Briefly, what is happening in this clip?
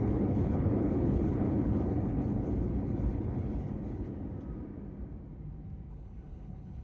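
Airbus A321 jet landing.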